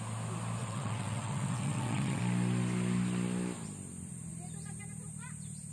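A motor vehicle engine running at a steady pitch, growing louder, then dropping off sharply about three and a half seconds in to a lower steady hum.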